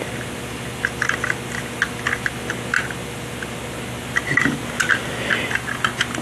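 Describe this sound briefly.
Light plastic clicks and taps as a plastic toy train coach is handled and turned over in the hand.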